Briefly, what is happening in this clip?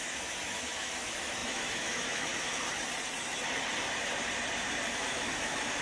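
Band sawmill running steadily, its blade cutting lengthwise through a young teak log on the carriage.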